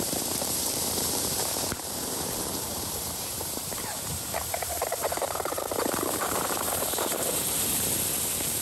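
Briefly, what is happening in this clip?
Hot aluminum ingots sizzling and hissing as they melt into blocks of ice. After about the midpoint the sizzle dies down and sharp cracks and pops from the ice come through.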